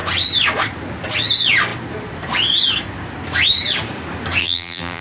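Small emulsion coater squeaking against a screen-printing mesh as it is stroked back and forth to spread photo emulsion: about six squeals, one a second, each rising and then falling in pitch.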